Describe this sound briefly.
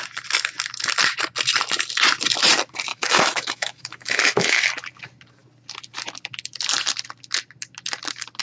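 Foil trading-card packs being torn open and handled, the wrappers crinkling and ripping in four long stretches with sharp snaps in between.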